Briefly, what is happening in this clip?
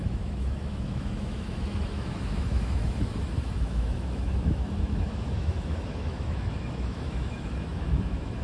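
City street traffic: cars and taxis passing close by, a steady low rumble of engines and tyres.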